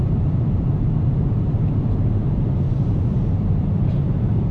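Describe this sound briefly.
Jet airliner cabin noise in flight: a steady, even low rumble.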